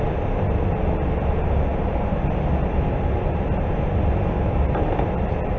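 Steady low rumbling background noise in the room.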